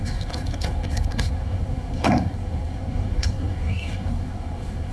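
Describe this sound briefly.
Scattered small metallic clicks and scrapes of a steel pocket-tool tip picking around the bearing inside a Hustler Raptor mower-deck spindle housing.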